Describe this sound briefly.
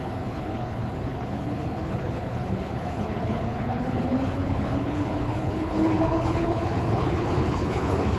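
MTR M-train electric multiple unit accelerating away from a station, heard from inside the car: the traction motors whine in several tones that rise steadily in pitch.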